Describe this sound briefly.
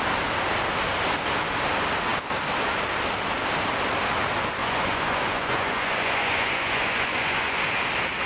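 Heavy rain pouring down onto a flooded road, a loud steady hiss.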